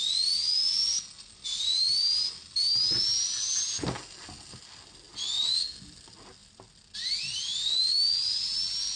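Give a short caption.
Paasche AB Turbo airbrush's air-driven turbine whining. Several short high whines each rise in pitch as the turbine spins up and cut off abruptly.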